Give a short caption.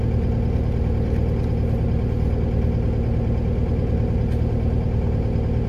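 Skid steer engine idling steadily, with a few faint knocks from a steel digging bar chipping at the side of a rocky post hole.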